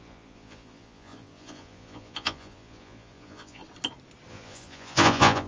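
Metal fittings being handled as a steel adapter plate is unfastened from a lathe-mounted lapping table: a few light metallic clicks, then a short, louder scrape and clatter near the end.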